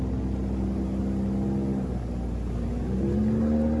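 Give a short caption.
A small boat's outboard motor running at a steady cruising speed.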